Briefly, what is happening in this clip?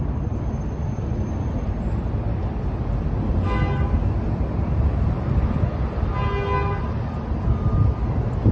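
Three vehicle horn honks over steady street traffic.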